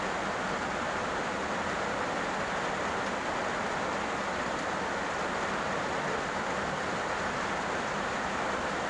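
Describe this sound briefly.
Heavy rain pouring steadily on a road, an even, unbroken hiss with no thunder.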